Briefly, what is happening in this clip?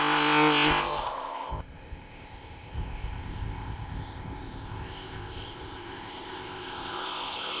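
Stihl MS 170 chainsaw's small two-stroke engine driving a kid scooter at high revs.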